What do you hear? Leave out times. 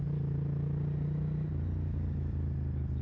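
Ducati ST3's L-twin engine pulling the motorcycle along at town speed.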